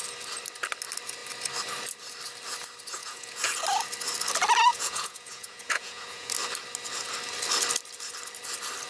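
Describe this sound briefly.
Sped-up handling of segmented plastic flexible arms being snapped together and pushed into a metal base: rapid clicks, knocks and scrapes, with plastic packaging crinkling and a few brief high squeaky glides.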